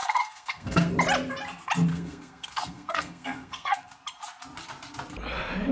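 A rapid run of animal-like growls and yelps, thin with the bass cut away, stopping about five seconds in.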